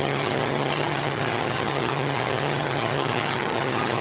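Several dirt-track modified race cars' engines running hard as the field races around the oval, a loud, steady, droning blend of engines.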